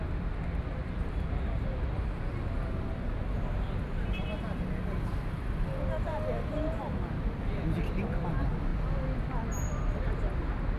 Songshan Dist., Taipei City - soundwalk
walking in the street, The crowd, Discharge, Traffic Noise, Binaural recordings, Sony PCM D50 + Soundman OKM II